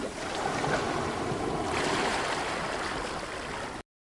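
Steady wind and water noise on a small boat at sea, the wash of the water lapping around the hull mixed with wind on the microphone. It cuts off abruptly at the end.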